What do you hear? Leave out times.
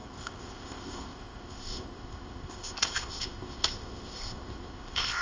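A small strip of paper being folded and creased by hand: scattered short, crisp rustles and clicks, heaviest in a few brief clusters.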